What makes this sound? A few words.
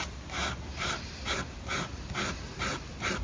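pencil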